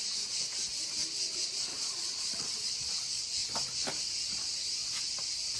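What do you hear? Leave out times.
A chorus of cicadas singing steadily in a high, finely pulsing drone, with a few light footstep taps now and then.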